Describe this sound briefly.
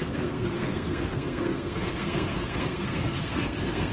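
Automatic car wash heard from inside the car.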